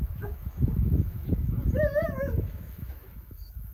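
A dog gives one short, wavering whine about two seconds in, over a steady low rumble.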